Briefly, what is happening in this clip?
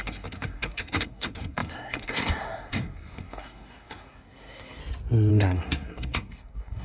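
Scissors cutting a slot in a plastic bumper grille, a run of sharp, irregular snips and clicks.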